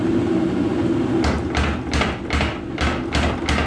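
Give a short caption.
Power hammer running with a steady hum.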